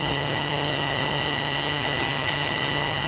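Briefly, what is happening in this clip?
Toronto Rocket subway train pulling into a station and slowing to a stop, with a steady rumble and a few knocks from the wheels.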